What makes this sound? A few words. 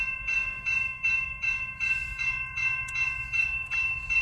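crossing bell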